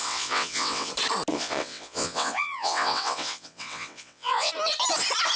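Sped-up messy clatter and squelching of hands slapping and scraping through wet food and scattered coffee beans, with many short knocks. A short pitched squeal sweeps up and down about two seconds in, and warbling pitched sounds come in near the end.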